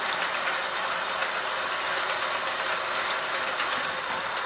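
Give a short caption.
Milling machine running.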